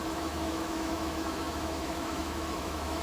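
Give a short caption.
TIG (argon) welding on a P22 alloy steel pipe joint: a steady arc hum and hiss with a few constant tones, unbroken.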